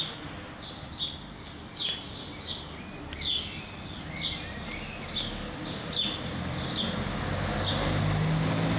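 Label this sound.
bird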